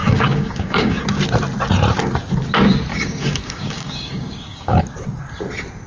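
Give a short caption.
Fawn Korean Jindo dogs, an adult and a young puppy, play-wrestling: irregular dog noises and scuffling.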